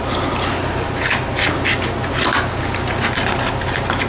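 Hands handling a small cardboard box and lifting it off a stack of stone whiskey cubes: a few light scrapes and taps of card and stone.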